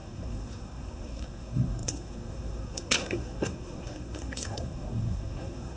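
Close-up chewing of stuffed mussels (mussel dolma with rice filling). From about one and a half seconds in come a few short sharp clicks of the fork against the shells and the board, the loudest a little under three seconds in.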